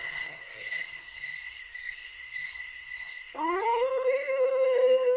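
A long canine howl begins about three seconds in, rising quickly and then holding one steady pitch. Under it is a faint, steady pulsing chirp.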